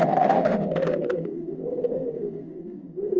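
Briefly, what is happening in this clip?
Foehn storm wind gusting over the microphone.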